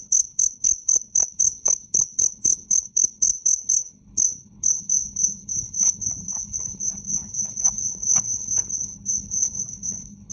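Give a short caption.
Black field cricket (two-spotted cricket) chirping.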